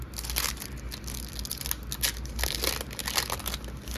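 Foil wrapper of a Pokémon TCG Trick or Trade mini booster pack crinkling as it is handled and pulled open by hand, in irregular crackles that are densest midway through.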